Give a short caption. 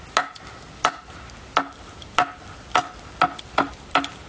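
A wooden club striking the back of a hatchet head, driving the blade down to split the top of an upright wooden stake.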